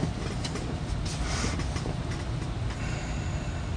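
Steady low background rumble, with faint handling noise from a plastic model-kit sprue being held up and moved, briefly louder about one and a half seconds in.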